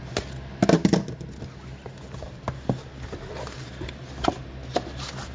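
A cardboard product box being slit open with a utility knife and its lid lifted: a run of sharp clicks and scrapes, loudest about half a second in, over a steady low hum.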